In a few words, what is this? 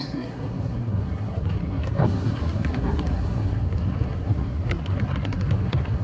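vehicle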